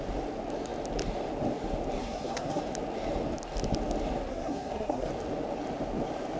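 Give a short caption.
Steady, muffled rush of wind and wet-road noise on a camera mounted on a racing bicycle riding at speed through heavy rain, with scattered sharp ticks.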